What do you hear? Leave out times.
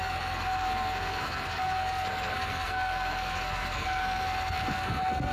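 Ford 7.3 Powerstroke V8 turbo-diesel idling steadily, heard from inside the cab.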